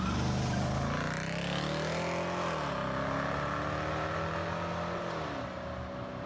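A car engine accelerating past close by and pulling away down the street, loudest at first, its engine note dropping sharply twice, about two and five seconds in.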